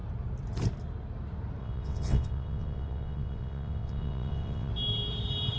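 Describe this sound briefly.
Wet laundry being shaken out by hand.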